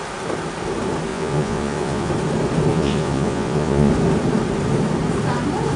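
Thunder rumbling in over steady rain. The low rumble builds about half a second in and rolls on, growing louder.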